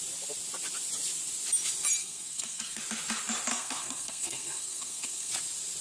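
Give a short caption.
A quick run of light metallic clicks and taps from a hand tool on the engine block.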